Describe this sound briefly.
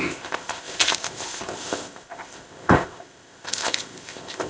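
Plastic wrapping on a sealed sports-card box and its packs being torn open and crumpled in two long stretches of crinkling.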